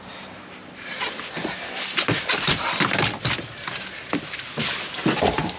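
Uneven thumps and knocks of someone clambering across a sailboat's deck and stepping down into the cockpit, starting about half a second in.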